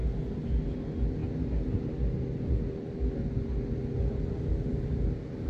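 A steady engine drone holding an even pitch, over a low, uneven rumble.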